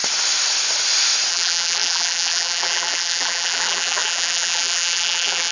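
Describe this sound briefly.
Harbor Freight Titanium 65 amp plasma cutter, turned up to 65 amps, cutting 3/16-inch steel C channel.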